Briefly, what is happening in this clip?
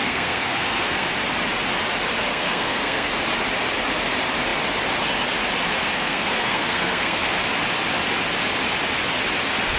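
Heavy rain pouring down steadily onto a flooded yard: a dense, even hiss that does not let up.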